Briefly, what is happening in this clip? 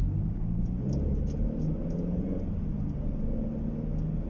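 Car engine and road noise inside the cabin.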